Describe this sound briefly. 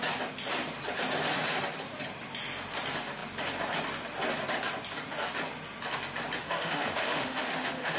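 Hydraulic rock breaker on a CAT backhoe loader hammering into rock in rapid, even blows.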